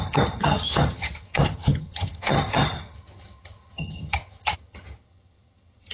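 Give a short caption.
Stone pestle pounding boiled eggplant in a stone mortar.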